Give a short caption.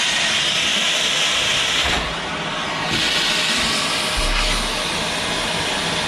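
Canister vacuum cleaner running.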